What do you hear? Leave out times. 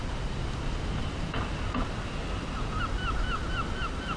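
A gull calling.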